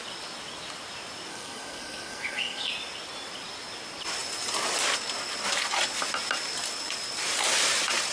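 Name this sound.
tree branches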